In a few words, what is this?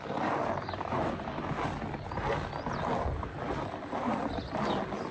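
footsteps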